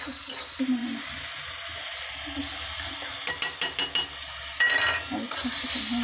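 Tomatoes and spices sizzling in a metal kadhai while a metal spatula stirs and scrapes them. About three and a half seconds in there is a quick run of sharp metal clinks as spice paste is tipped in from a steel bowl and scraped out, and the sizzling picks up again as it is stirred in.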